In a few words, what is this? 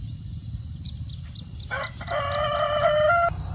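rooster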